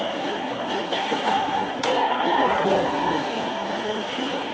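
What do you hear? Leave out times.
Ice hockey play in an indoor rink: a steady scraping and rumble of skates on ice.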